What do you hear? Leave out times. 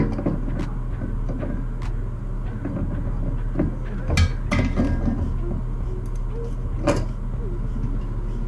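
Hands tightening the fill valve's shank nut and the supply line coupling under a toilet tank.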